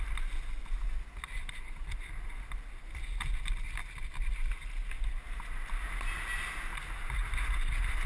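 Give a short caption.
Mountain-bike ride down a dirt forest singletrack.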